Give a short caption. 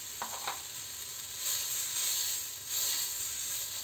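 Chilla batter sizzling on a hot, freshly oiled iron tawa as it is spread with a steel ladle.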